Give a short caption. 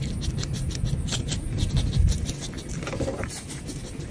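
A handheld fish scaler scraping scales off a weakfish (gray trout) on a cutting board, in runs of quick rasping strokes with a few louder knocks. A steady low rumble runs underneath.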